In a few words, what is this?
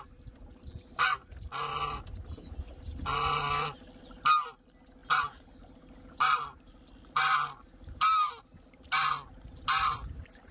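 goose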